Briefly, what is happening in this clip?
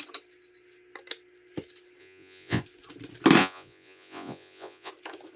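Black plastic corner connectors and poles of a worm-bin stand being handled and fitted together on a wooden floor: irregular clicks, knocks and clatter.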